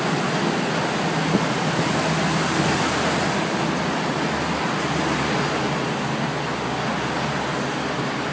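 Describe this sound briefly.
Steady outdoor background hiss, mostly distant road traffic.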